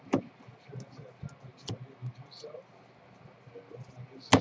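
Baseball trading cards handled by hand: cards sliding and rustling as a stack is flipped through, with a few sharp clicks as cards snap or tap together, the loudest near the end.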